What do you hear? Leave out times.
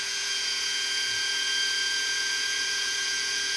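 Corded electric hand drill spinning a foam polishing pad against a plastic headlight lens.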